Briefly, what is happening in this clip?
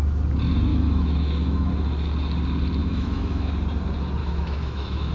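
Calico cat purring close to the microphone while being stroked.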